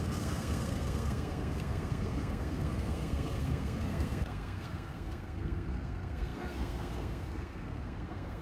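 Outdoor boat-ramp ambience: a low rumble of idling boat and vehicle engines, with wind on the microphone and water along the shore. It grows quieter about halfway through.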